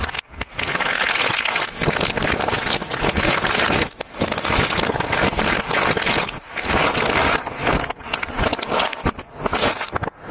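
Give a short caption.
Snack packaging handled up close: foil and plastic wrappers crinkling in several long stretches, between light clicks and taps as sweets and chocolate-coated biscuit sticks are set onto a wooden platter.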